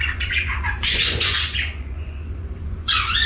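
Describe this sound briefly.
Budgerigars chirping and chattering in short bursts.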